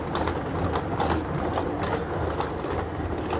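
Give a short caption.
LGB model train, a 2095 locomotive pulling ten passenger coaches, running past on brass track: a motor and gear hum with wheels clicking over rail joints.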